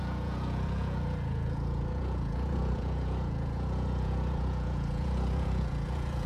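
Single-cylinder engine of a TVS motorcycle running steadily as it is ridden off-road along a sandy dirt track.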